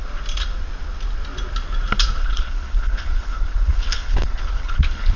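A handful of sharp metallic clicks and clinks from climbing hardware, a Climbing Technology Sparrow rope descender and carabiners, handled while the climber hangs on the rope. The clicks are spread out, the sharpest a little past two seconds in, over a steady low rumble.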